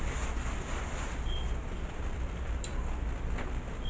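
Close-up eating sounds: a person chewing a mouthful of seafood, with a brief squeak about one and a half seconds in and two sharp clicks near the end, over a steady low hum.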